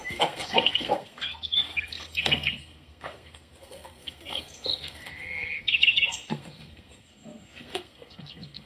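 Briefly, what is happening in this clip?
Domestic hens in a hen house calling and clucking, with scattered high chirps, over short clicks and rustles of eggs being lifted out of straw and set into a plastic colander.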